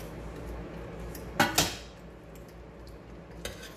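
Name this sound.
spoon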